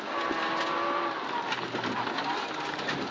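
Rally car engine heard from inside the cabin, running hard at high revs. Its note breaks and drops about one and a half seconds in, then carries on lower.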